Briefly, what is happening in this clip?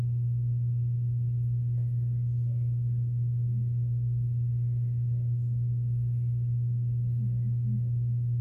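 A steady low hum.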